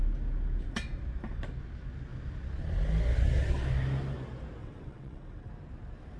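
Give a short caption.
A motor vehicle passing along the street.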